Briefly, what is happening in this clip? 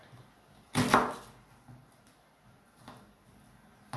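Kitchen knife chopping an onion on a plastic cutting board.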